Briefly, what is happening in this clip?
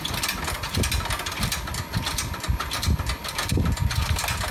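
A Neptunus net-mounting machine running, with a rapid, continuous mechanical clicking as it mounts fishing net onto a rope.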